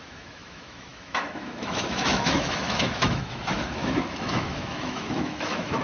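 A low steady hum, then about a second and a half in a sudden crash that runs on as a dense rumbling clatter of falling rock and debris, with many separate impacts.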